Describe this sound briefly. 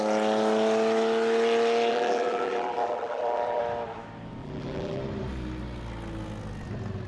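Singer DLS Turbo's straight-piped twin-turbo 3.8-litre flat-six revving hard, the pitch climbing and dropping again and again through gear changes as the car drives past.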